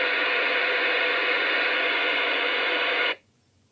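Moonraker CB radio's speaker giving out loud static noise from the receiver, with faint steady whistles in it, until it cuts off suddenly about three seconds in.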